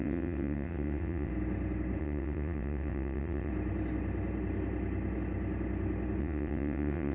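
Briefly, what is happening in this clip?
Mercedes-Benz Citaro city bus heard from inside the cabin at motorway speed: a steady diesel engine drone with road and tyre noise.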